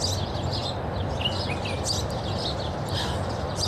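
Many small birds chirping, a quick run of short high calls one after another, over a steady low background rumble.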